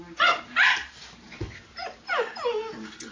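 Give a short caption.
A dog vocalising during play.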